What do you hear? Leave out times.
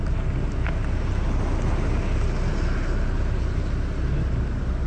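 A vehicle engine idling steadily, a low rumble under an even hiss.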